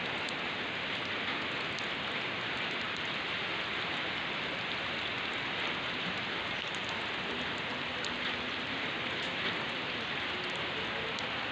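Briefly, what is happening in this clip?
Steady rain falling on wet ground and puddles.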